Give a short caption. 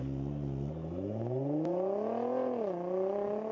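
High-performance sports car engines accelerating hard in a run of short clips joined by abrupt cuts, about five cars in turn, each a climbing engine pitch broken by gear changes. The first is a Ferrari 599 GTO's V12 pulling away.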